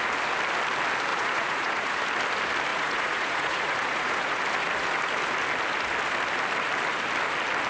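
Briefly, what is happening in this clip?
Large audience applauding steadily, a dense, even clapping that holds at one level.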